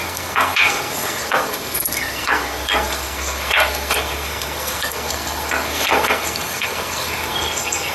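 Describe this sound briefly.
Irregular metal clicks and taps, about a dozen, as a bolt and nut are fitted and threaded by hand into the steel frame of a vintage Allis-Chalmers side delivery hay rake.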